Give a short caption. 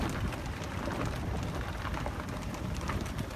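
Low rumble of wind and handling on a hand-held phone's microphone, with scattered irregular crackles and ticks from walking and brushing past palmetto fronds.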